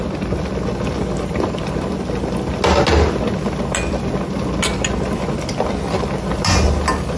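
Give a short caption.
Pot of water and vegetables at a steady rolling boil, bubbling throughout. A steel ladle clinks and knocks against the pot several times as eggs are lowered into the boiling water.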